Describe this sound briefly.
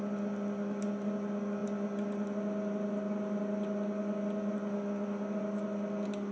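A steady electrical hum with a constant low tone and its overtones, with a few faint ticks scattered through it.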